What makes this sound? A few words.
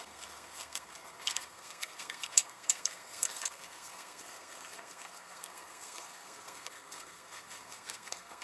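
air ratchet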